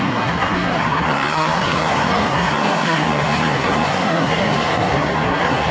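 A pack of motocross bikes racing together, their engines blending into one steady, dense din with slight wavering in pitch, heard from a helmet camera on one of the bikes in the middle of the pack.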